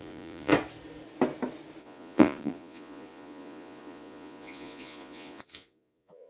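Glass clinks and knocks as a stemless wine glass is handled and set down, then wine poured from a bottle into the glass with a soft, steady rush. A single sharp click comes near the end.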